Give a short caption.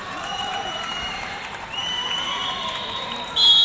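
Players and onlookers shouting and calling out across the court.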